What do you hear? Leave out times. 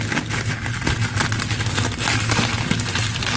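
Plastic bubble wrap crinkling and rustling in the hands as it is pulled at and turned, with irregular small crackles throughout.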